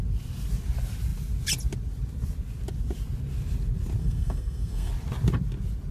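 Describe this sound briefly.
Inside an Opel car with an Easytronic automated manual gearbox driving on snow: a steady low rumble of engine and tyres, with scattered short clicks and knocks.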